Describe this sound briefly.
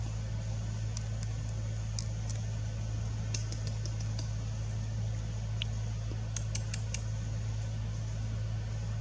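A steady low mechanical hum.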